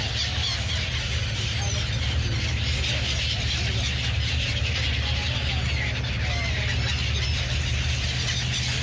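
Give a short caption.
A large flock of gulls calling continuously, many short high squealing cries overlapping, over a steady low drone.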